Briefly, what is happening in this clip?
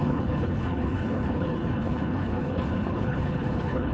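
Cabin noise of a Boeing 737-700 moving on the ground: its CFM56-7B jet engines hum steadily over a low rumble, with a steady whine.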